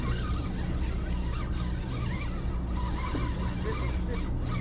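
Steady low drone of the party boat's engines, with a run of short, wavering high-pitched calls over it.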